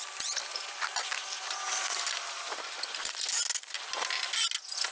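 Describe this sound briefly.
Metal roofing panels being handled and set in place: irregular clanks, rattles and scrapes, with many short sharp knocks.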